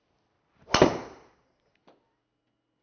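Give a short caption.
A driver striking a golf ball off a tee, hit into an indoor simulator screen.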